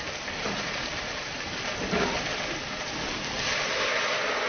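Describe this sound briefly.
Cauliflower frying in a pan with butter and garlic.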